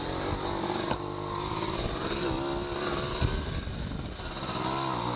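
1992 Aprilia Classic 50 moped's small two-stroke engine running while riding through a turn, its pitch rising near the end as it accelerates. A single thump about three seconds in.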